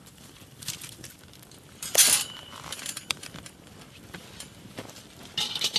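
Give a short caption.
Sharp metallic clinks and knocks from a Petromax FT6 cast iron Dutch oven, its lid and wire bail handle against the steel grill, as it is set over the campfire and embers are piled on its lid. About a dozen strikes at uneven intervals, several ringing briefly.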